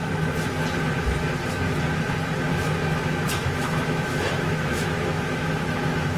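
A steady mechanical hum, with a few faint clicks and knocks scattered through it as someone searches the kitchen.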